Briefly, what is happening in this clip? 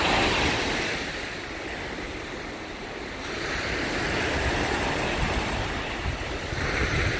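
Surf breaking and washing up a sandy beach.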